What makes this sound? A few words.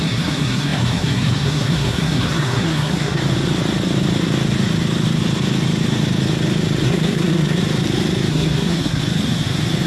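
rumble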